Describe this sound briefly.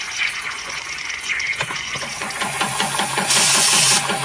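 Steam hissing and sputtering from small leaks around the fittings of an early Schoenner toy steam engine's brass boiler.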